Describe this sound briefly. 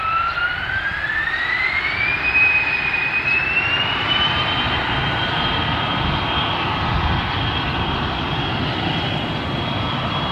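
Bombardier CRJ-1000 regional jet's rear-mounted turbofans spooling up to takeoff power.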